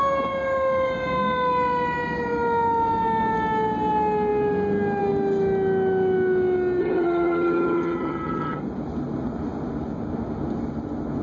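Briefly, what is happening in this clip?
Emergency vehicle siren wailing: a brief rise.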